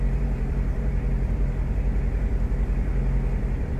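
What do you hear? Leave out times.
C7 Corvette's V8 engine idling steadily, a low, even, fast-pulsing drone.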